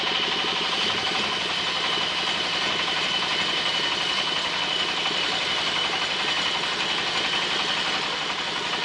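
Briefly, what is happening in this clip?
Large belt-driven vertical band saw running and cutting lengthwise through a big log: a loud, steady mechanical din with a constant high whine.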